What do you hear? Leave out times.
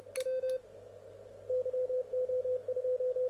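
Morse code (CW) from an Elecraft K1 QRP transceiver: a single tone of about 500–600 Hz keyed on and off in dots and dashes.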